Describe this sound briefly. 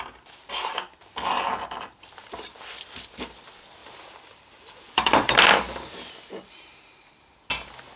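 Small steel plates and a steel scriber handled on a workbench.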